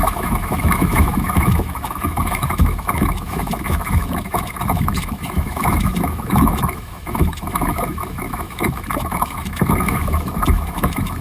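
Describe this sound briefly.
Water splashing and rushing along the plastic hull of a sit-on-top kayak moving through choppy water, with wind buffeting the microphone.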